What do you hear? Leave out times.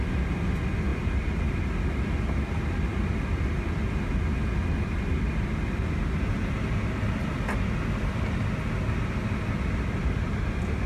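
Steady cockpit noise of an Airbus A321neo taxiing with its engines at idle: an even low rumble with a faint steady high hum above it.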